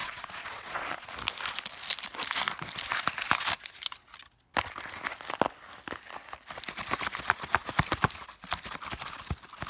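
Packing material in a cardboard box being rummaged through and pulled at: crinkling and crumpling of paper and plastic wrap with scattered sharp knocks, stopping for about a second around three and a half seconds in.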